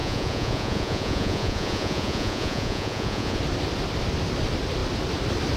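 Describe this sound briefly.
Steady, loud hiss of hurricane rain and wind.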